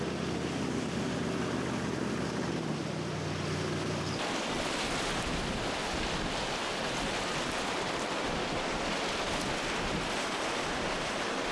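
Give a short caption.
Caravelle Interceptor powerboat's engine running under a constant wash of surf and wind noise.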